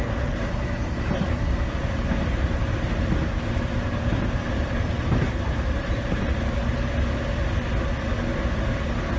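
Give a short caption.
Running sound inside an MTR East Rail Line Metro-Cammell (MLR) electric train at steady speed: continuous wheel-and-track rumble with a strong traction-motor hum held at a constant pitch.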